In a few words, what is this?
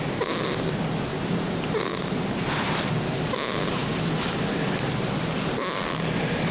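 baby breathing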